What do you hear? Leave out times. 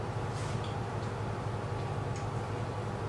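A steady low hum, with a few faint clicks and ticks over it.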